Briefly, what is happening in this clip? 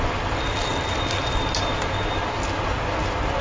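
Hand-eating sounds: fingers tearing a luchi and handling food, with a few sharp small clicks.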